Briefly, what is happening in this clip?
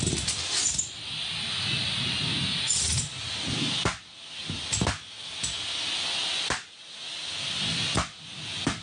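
Latex balloons bursting one after another as a shop vac sucks them in.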